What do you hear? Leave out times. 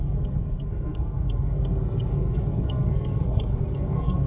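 Car cabin rumble from the engine and road.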